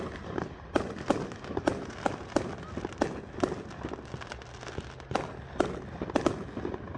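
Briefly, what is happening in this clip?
Aerial fireworks bursting overhead.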